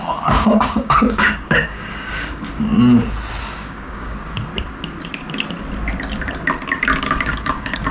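Thick green kochchi chilli sauce glugging and spattering out of a glass bottle into a glass bowl, a dense run of small wet clicks in the last couple of seconds. Earlier there are a few sharp clicks from handling the bottle, and a short hum of a voice about three seconds in.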